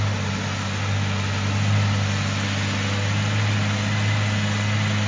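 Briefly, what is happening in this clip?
Heavy diesel engines of a Cat D6D crawler bulldozer and a Hitachi Zaxis 200 excavator running at work, a steady low drone with only small dips in the engine note.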